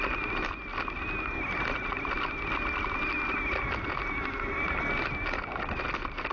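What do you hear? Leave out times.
Bicycle ridden slowly over a rough dirt track, heard from a camera mounted on the bike: a steady rumble with many small rattling knocks from the bumps, and a steady high-pitched whine.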